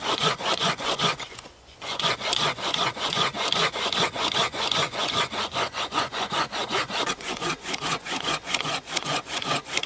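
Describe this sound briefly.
Hand saw cutting through wood in rapid, even back-and-forth strokes, stopping briefly several times and starting again.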